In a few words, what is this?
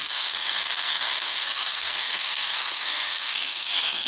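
frying food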